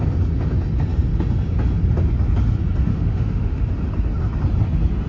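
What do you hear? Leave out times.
Empty coal train's gondola cars rolling past steadily, their steel wheels running on the rails.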